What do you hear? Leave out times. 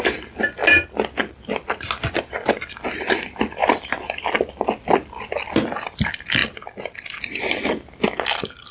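Close-miked chewing of fish roe: a dense run of rapid small crackles and pops as the eggs burst in the mouth.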